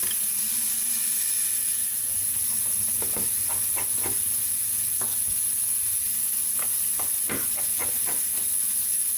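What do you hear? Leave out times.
Small scattered clicks and taps of a screwdriver and spudger working on an iPhone 6's internals, unscrewing shield-plate screws and prying off flex-cable connectors.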